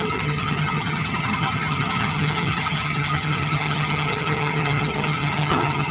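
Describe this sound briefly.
Hitachi amphibious excavator's diesel engine running steadily as the machine works at the water's edge, with scattered knocks and clanks.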